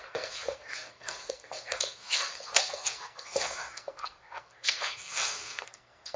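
A cocker spaniel and a West Highland white terrier play-fighting: a quick, irregular run of short noisy snarls and scuffles, loudest about two and five seconds in.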